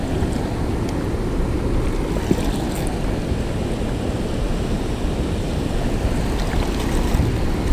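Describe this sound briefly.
Wind buffeting the microphone over the steady wash of surf.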